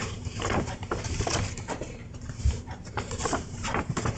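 Paper pocket timetable leaflets rustling and crinkling as they are handled and folded, quiet, with irregular small crackles.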